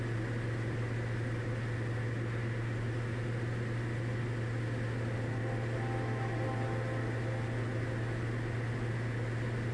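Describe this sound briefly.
Diamond DA40's engine and propeller droning steadily in level cruise, heard inside the cockpit as a constant low hum under an even rush of noise.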